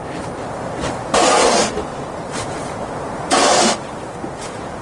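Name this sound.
snow shovel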